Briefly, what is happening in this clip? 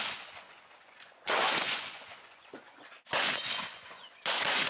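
FN SCAR 17S semi-automatic rifle firing 7.62mm NATO rounds: a long run of single shots, each a sharp crack with a short echo.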